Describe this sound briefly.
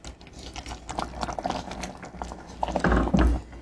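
Wooden spoon stirring collard greens in broth in a stainless steel pot.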